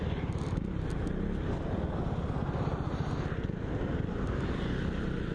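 Motorcycle engine running steadily at low speed, under a continuous rush of wind and passing freeway traffic.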